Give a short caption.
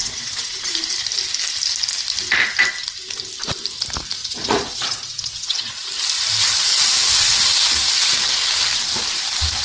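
Ginger-garlic paste sizzling as it fries in hot butter in a non-stick kadhai, stirred with a spatula that knocks and scrapes against the pan.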